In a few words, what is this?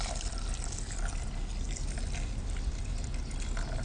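pouring water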